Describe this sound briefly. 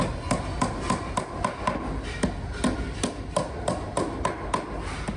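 Claw hammer driving nails into the lid of a wooden crate.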